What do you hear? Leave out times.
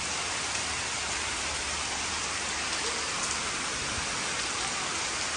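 Heavy, continuous rain falling steadily: an even hiss of rain on the ground and surfaces.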